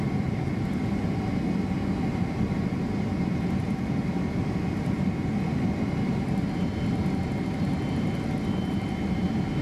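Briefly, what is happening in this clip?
Cabin noise inside a Boeing 767-300 airliner on final approach: a steady roar of the engines and airflow, with several steady whining tones from the engines over it.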